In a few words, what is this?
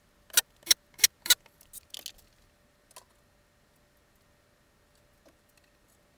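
panel installation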